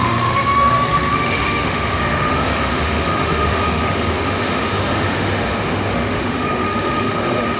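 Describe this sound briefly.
ČD class 854 diesel railcar hauling its passenger coaches away from the station.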